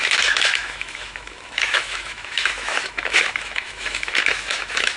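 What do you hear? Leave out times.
Close rustling and crackling handling noise on the microphone.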